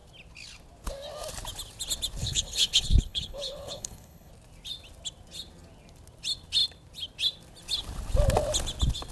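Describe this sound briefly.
Doves' wings flapping as they land on and take off from a hanging seed feeder, in several sudden bursts.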